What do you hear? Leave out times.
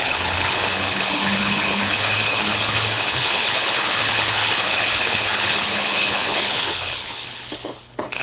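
Jeweler's rotary handpiece spinning a small felt buff charged with tripoli polishing compound against a ring.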